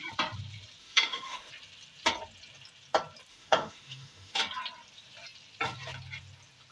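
Chicken pieces frying in hot oil with a steady sizzle, while a metal slotted spoon and a second spoon clink and scrape against the metal wok, about once a second, as the finished golden pieces are lifted out.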